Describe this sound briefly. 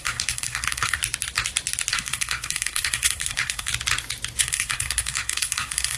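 Continuous typing on a 65% LifeZone LZ Prism mechanical keyboard, grommet-mounted aluminium plate, with lubed and filmed Cherry MX Black linear switches and GMK keycaps: keystrokes in quick succession, broken by a few brief pauses.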